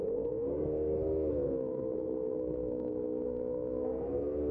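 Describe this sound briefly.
Kawasaki Ninja 250 with an aftermarket Hedon exhaust being ridden.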